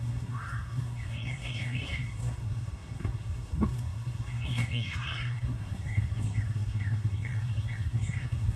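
Small songbirds chirping and calling in short clusters, then a run of about six quick down-slurred notes in the second half, over a steady low hum.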